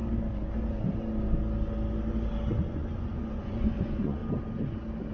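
Camper van driving along a road: a steady engine drone with heavy road rumble.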